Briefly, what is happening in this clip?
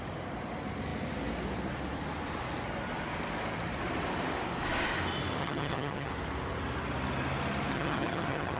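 Road traffic noise at a roadside: vehicles running past.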